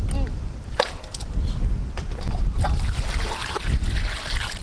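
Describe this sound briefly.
Water being poured and sloshed over raw chicken gizzards in a steel bowl, with splashing and clinks against the metal. Wind rumbles on the microphone.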